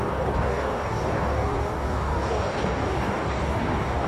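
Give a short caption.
Steady outdoor background noise by the water, a low rumble and hiss, with a few faint, short high chirps scattered through it.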